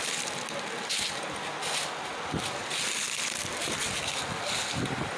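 Handling noise from a phone being carried and moved: cloth rubbing over the microphone makes a rushing rustle, with a few sharp knocks as it is handled.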